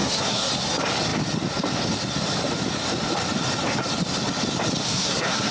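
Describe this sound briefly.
Ride in a carriage behind a BR Standard Class 4 2-6-4 tank steam locomotive, heard at an open window: the coach wheels clicking over rail joints, with the engine's steam exhaust beating and hissing.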